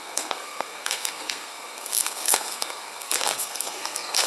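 Small RC gearbox parts being handled: faint, scattered light clicks and a few brief rustles.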